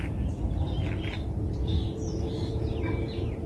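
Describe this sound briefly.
Wild birds chirping and calling in short scattered notes.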